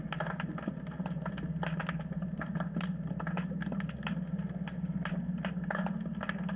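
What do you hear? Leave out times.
Underwater sound.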